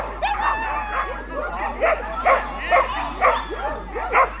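Dogs barking and yipping at a flyball race, one sharp bark after another at about two a second, with some calls overlapping.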